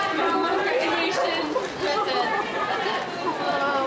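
Chatter of several people talking over one another in a street crowd.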